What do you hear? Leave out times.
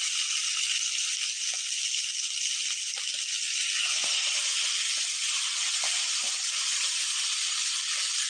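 Hilsa fish head halves frying in hot oil in a kadai.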